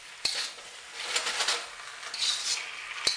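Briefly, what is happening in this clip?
Beef and broccoli stir-frying in a wok.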